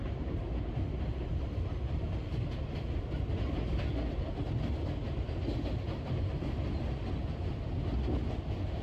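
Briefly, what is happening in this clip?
R62A subway car heard from inside as it pulls away.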